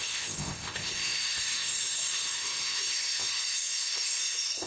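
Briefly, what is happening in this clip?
Covered hopper cars of a freight grain train rolling past close by, steel wheels squealing in high steady tones, with clicks and clatter from the wheels on the rail.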